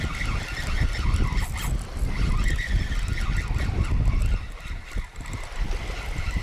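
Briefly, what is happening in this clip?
Spinning reel being cranked against a hooked fish, its gears giving a steady high whine, under heavy wind noise on the microphone.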